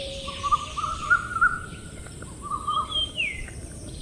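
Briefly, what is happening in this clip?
Birds chirping and warbling over a steady background hiss.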